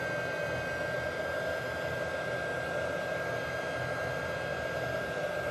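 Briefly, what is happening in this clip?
Compact 300-watt heat gun running steadily: a rush of blown air with a thin, high, steady motor whine.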